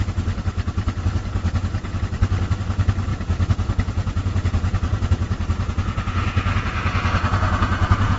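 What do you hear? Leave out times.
ATV engines idling low and steady while the machines sit stopped.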